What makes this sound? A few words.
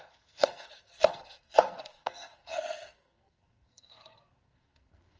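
knife chopping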